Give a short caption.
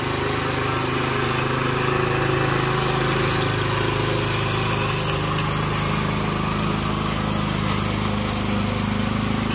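Petrol rotary push mower engine running steadily under load while cutting grass.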